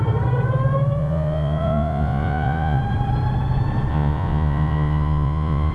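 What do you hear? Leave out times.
Vectrix VX-1 electric maxi-scooter whining as it accelerates from a stop.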